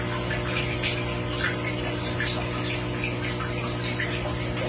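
Aquarium filter running: water trickling and splashing steadily into the tank over a constant low hum.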